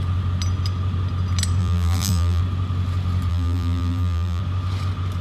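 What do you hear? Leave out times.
A few light metallic clinks.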